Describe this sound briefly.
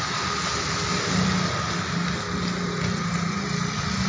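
A motor vehicle engine running with a steady low hum, in the wash of city traffic.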